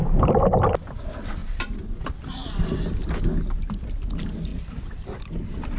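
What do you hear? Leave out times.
Wind buffeting the microphone over water moving against a small boat's hull.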